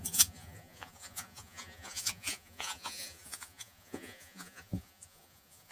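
Trading cards being handled and shuffled by hand: faint scattered clicks and slides of card stock, with a slightly louder soft knock about four and a half seconds in.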